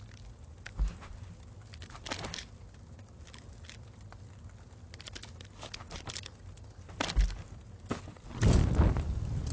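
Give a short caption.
Crackling of a log fire, with scattered sharp pops over a low steady rumble.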